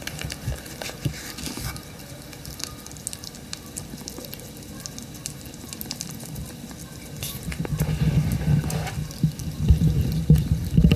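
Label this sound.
ferret licking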